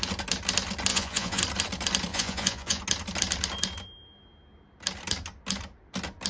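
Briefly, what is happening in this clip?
Halda manual portable typewriter being typed on fast: a rapid, dense clatter of type-bars striking the platen.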